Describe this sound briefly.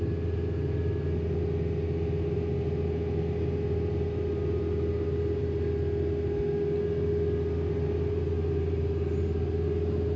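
Excavator's diesel engine running steadily, a low rumble with a constant hum over it, while the bucket and thumb are eased in slowly.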